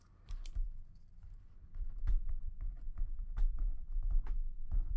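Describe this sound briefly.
Typing on a computer keyboard: irregular runs of quick key clicks.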